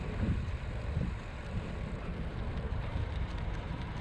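Wind buffeting the microphone of a camera riding along on a moving bicycle: a loud, uneven rumble with a thinner hiss above it.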